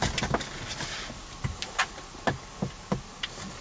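A handful of sharp clicks and knocks, mostly in the second half, as a dashboard-mounted smartphone holder is handled and the phone in its clamp is turned from landscape to upright.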